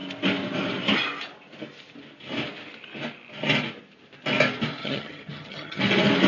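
Sheet-metal wood stove and its stainless chimney pipe rattling and scraping on gravel as the stove is shifted by its handles, in several short bursts.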